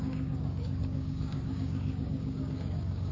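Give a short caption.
Steady low drone of a running engine, even and unchanging in pitch.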